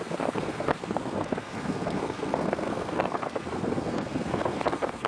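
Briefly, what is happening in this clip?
Wind buffeting the microphone of a bicycle-mounted camera while the bike is ridden along a paved road, a continuous loud rushing broken by frequent short irregular knocks.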